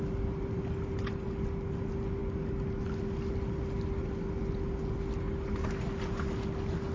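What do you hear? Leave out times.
Steady drone of a large ship's engines, a low rumble with one constant hum that never changes.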